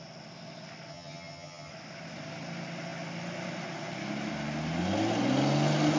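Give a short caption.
1993 Jeep Cherokee's 4.0-litre High Output straight-six revving as the Jeep pushes through a muddy water hole, with water splashing.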